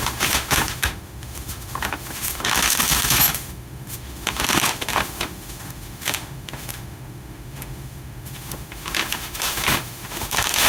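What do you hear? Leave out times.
Brown paper bag crinkling and rustling in irregular bursts, separated by quiet gaps, as a kitten pounces on it, claws it and bites it.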